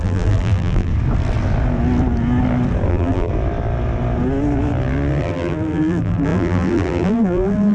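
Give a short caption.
Several MX2 motocross bikes racing, their engines rising and falling in pitch as the riders open and close the throttle.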